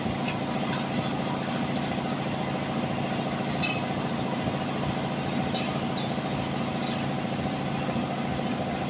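Steady background hum with a constant high whine, and a few faint metallic clicks of a Toyota 2TR engine's timing chain being handled over its sprockets.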